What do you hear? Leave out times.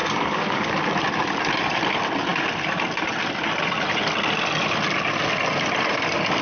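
Hard plastic wheels of a Little Tikes Cozy Coupe ride-on toy car rattling steadily as it rolls over pavement.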